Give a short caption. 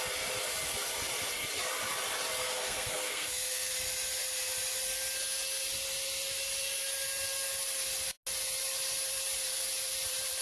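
Handheld rotary tool with a sanding drum grinding the steel tang of a knife.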